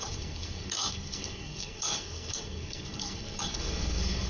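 A hand mixing wet rice-flour batter in a stainless steel bowl, with a few sharp clinks against the steel about a second apart.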